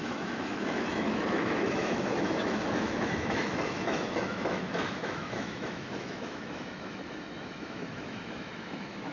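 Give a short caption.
Double-stack container well cars of a freight train rolling past, the wheels clicking over rail joints with a faint occasional squeal.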